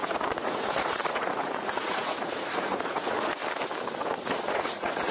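Wind rushing over the microphone of a skier's camera during a fast downhill run, mixed with the steady hiss and scrape of skis on hard-packed snow, rising and falling in gusts.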